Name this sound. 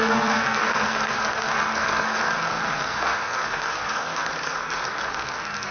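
audience applause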